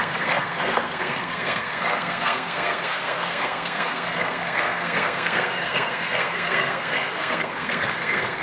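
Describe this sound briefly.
Pneumatic forging air hammer running and striking a red-hot flange blank, a steady loud machine noise full of quick repeated knocks.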